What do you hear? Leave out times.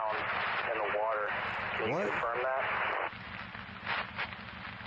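Police scanner radio traffic: voices over a hissing, narrow-sounding radio channel. Two transmissions each start and stop abruptly.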